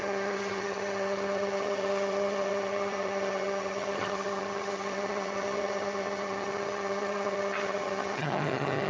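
Hydraulic pump unit of a 100-ton die-cutting press running with a steady hum made up of several fixed tones. A short click comes near the end, followed about a second before the end by a sharper knock.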